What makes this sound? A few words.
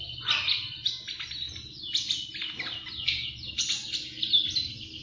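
bird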